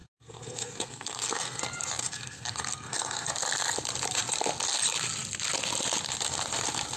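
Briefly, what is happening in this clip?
Plastic and foil snack packaging crinkling and rustling in the hands: a chocolate cereal cup is opened and a foil sachet is pulled out of it. It starts with a few light clicks.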